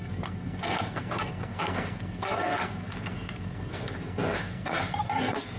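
New steel clutch plates clinking and scraping against each other and the aluminium transmission case as they are slid into a Chrysler 42RLE's low-reverse clutch pack: a handful of light metallic clinks spread out, without rhythm.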